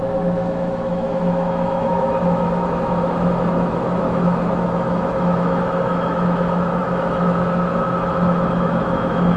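Steady droning hum of several held tones over a hiss, without any beat or change.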